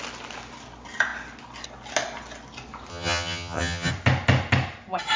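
Kitchen knife chopping on a cutting board: scattered knocks and clinks, then a quick run of about five chops around four seconds in, followed by a brief rustle near the end.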